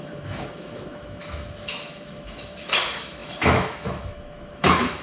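Three short knocks in the second half, over a faint steady hum.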